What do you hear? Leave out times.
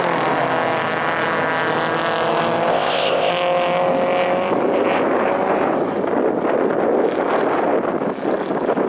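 Engines of several rear-wheel-drive classic rally cars racing on an ice track, revving hard, their pitch rising and falling as they accelerate and shift.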